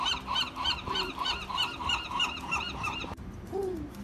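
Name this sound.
gull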